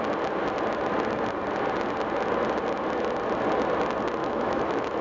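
Steady road noise of a car cruising at highway speed: an even rush of tyres on the pavement, with no breaks or sudden events.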